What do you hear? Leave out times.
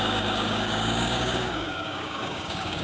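Heavily loaded Chiến Thắng truck's engine labouring up a muddy slope.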